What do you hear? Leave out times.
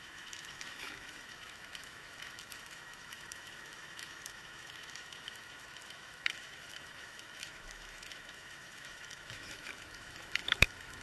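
Underwater sound through a GoPro's waterproof housing on a fishing line.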